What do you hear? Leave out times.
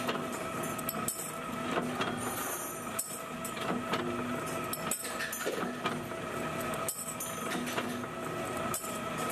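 Workshop machinery running steadily with a constant hum, through scattered sharp metallic clicks and clanks from metal parts being worked.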